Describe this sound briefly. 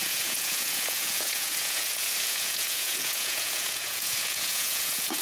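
Chicken frying and sizzling in an aluminium pot, stirred with a metal ladle that clinks and scrapes against the pot now and then.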